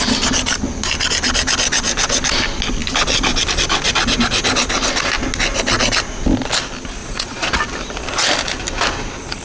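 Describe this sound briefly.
Magnesium fire-starter rod scraped with a metal striker over wood-shaving tinder. First comes a long stretch of fast, continuous rasping.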